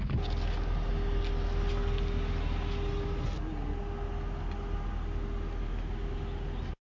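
A motor vehicle running steadily, a low rumble with a held droning hum, which cuts off suddenly near the end.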